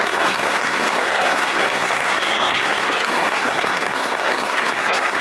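Audience applauding: dense, steady clapping from a full room.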